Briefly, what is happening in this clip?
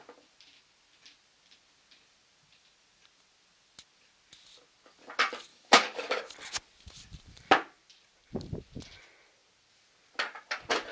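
Handling noise from the camera being moved about: bursts of rustling and rubbing, with a few low thumps and bumps.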